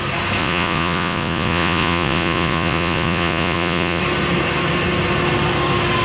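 Sawmill band saw running steadily while its blade cuts lengthwise through a large log of soft wood, a constant even noise with no breaks.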